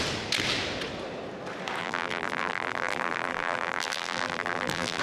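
Kendo exchange: bamboo shinai clacking and sharp stamping footfalls on a wooden floor, with long drawn-out kiai shouts from about one and a half seconds in.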